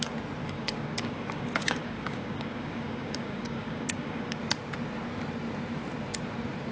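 Light, irregular clicks and ticks of a hook pick working the pin tumblers of a 40 mm brass U-Haul padlock held under tension, pins being lifted one at a time. A low steady hum sits underneath.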